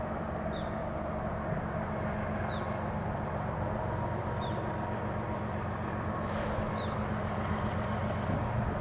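Diesel locomotives of an approaching CSX freight train, a steady low drone of engines. A short high chirp repeats about every two seconds over it.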